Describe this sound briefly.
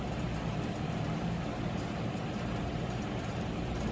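Steady low mechanical hum and rumble with faint steady tones, much like distant road traffic, holding level throughout.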